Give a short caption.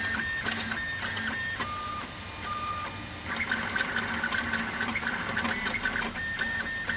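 Home-built ball-screw 3D printer running a print: its stepper motors whine as the print head moves.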